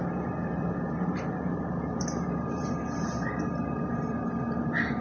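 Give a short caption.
Steady background hum with a few faint clicks and rustles from a canvas drawstring bag being handled and smoothed flat.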